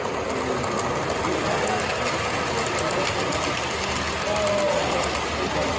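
Model steam locomotive and its passenger cars rolling past on the layout track: a steady running sound of wheels on the rails.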